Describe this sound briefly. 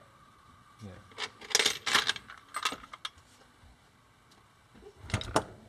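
Metal parts of a DC electric motor being taken apart clinking and rattling as they are handled: a single click.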